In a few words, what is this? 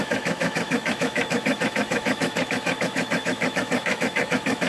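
embroidery machine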